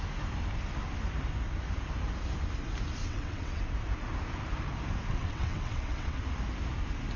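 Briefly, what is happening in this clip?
Steady road and engine noise of a moving car, heard from inside the cabin, with a low rumble.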